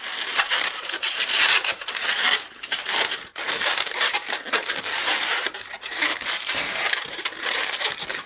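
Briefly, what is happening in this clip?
Inflated 260Q latex modelling balloon being twisted and squeezed by hand into bubbles, its rubber squeaking and rubbing, with brief pauses.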